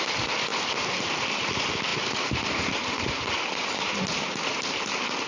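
An audience applauding steadily, many hands clapping in a dense patter.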